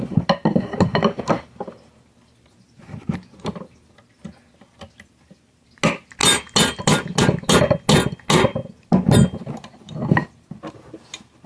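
Hammer tapping a pin punch to drive a stubborn pin out of an HW30s air rifle, metal clinking on metal. A few lighter taps at the start, then about a dozen sharp strikes, roughly three a second, beginning about five and a half seconds in.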